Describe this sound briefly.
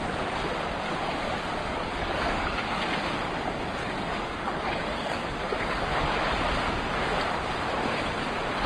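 Shallow sea surf washing and sloshing close by, with gusts of wind buffeting the microphone now and then.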